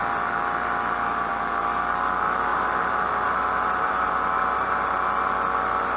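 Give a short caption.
Paramotor engine and propeller running steadily in flight at cruising throttle, the pitch wavering and dipping slightly a few times.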